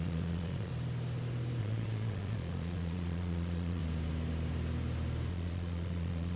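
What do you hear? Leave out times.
Twin piston engines and propellers of a Beechcraft Baron B55 in flight, heard inside the cabin as a steady drone with a low hum under a wash of noise.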